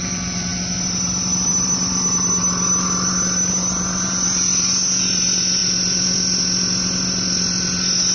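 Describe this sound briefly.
Small engine of a concrete poker vibrator running steadily, with a constant high-pitched whine over its hum.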